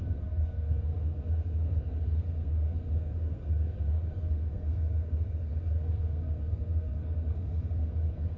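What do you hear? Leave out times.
Cabin noise of an Airbus A310-300 on its approach, heard inside the cabin beside the wing engine: a steady deep rumble of the jet engines and airflow.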